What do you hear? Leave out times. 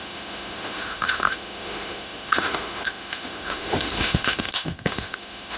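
Camera handling noise: a series of sharp clicks and knocks as the camera is moved.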